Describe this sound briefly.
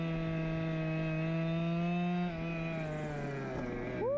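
Go-Ped scooter's small two-stroke engine running under way at a steady, fairly high pitch.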